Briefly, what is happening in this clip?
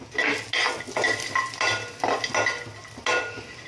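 A metal spoon stirring and scraping chopped cashews, almonds and charoli nuts as they fry in a little ghee in a metal pan.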